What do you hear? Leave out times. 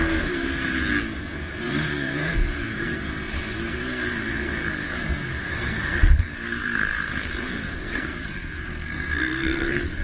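KTM 350 SX-F motocross bike's single-cylinder four-stroke engine revving hard and dropping back again and again, its pitch climbing and falling through the gears.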